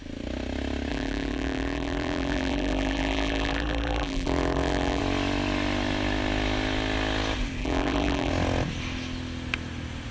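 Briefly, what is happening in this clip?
Single-cylinder four-stroke ATV engine heard from the rider's seat, pulling under load: its pitch climbs as it accelerates and drops back at each shift or throttle lift, several times over.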